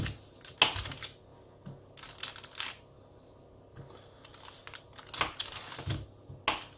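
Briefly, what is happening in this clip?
Irregular taps, knocks and papery crinkles of hands handling butter and its wrapper, with soft thumps as pieces drop into the Thermomix bowl.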